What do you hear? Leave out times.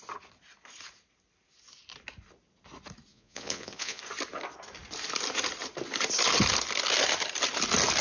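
Tissue paper and soft dust bags crinkling and rustling as shoes are unwrapped in a cardboard shoebox. A few small handling sounds come first.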